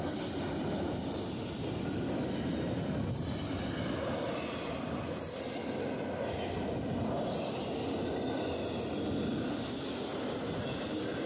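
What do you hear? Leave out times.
Double-stack intermodal freight train passing close by at about 60 mph: steady, loud rolling noise of steel wheels on rail from the container-laden well cars.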